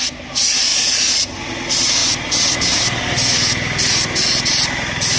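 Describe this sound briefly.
Compressed-air paint spray gun hissing steadily as it sprays paint.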